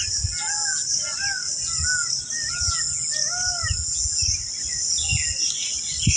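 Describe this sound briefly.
Outdoor ambience: a steady high-pitched insect drone throughout.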